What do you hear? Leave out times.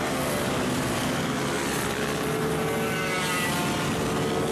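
Racing mini-bike engines revving hard as the bikes run through the corners, several at once. Their notes climb and drop again and again with throttle and gear changes as bikes pass close by and farther off.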